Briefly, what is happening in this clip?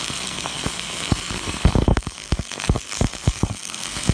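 Robotic cold metal transfer MIG welding arc on a stainless steel exhaust pipe: a steady hiss packed with irregular crackling, starting a moment in and running on without a break.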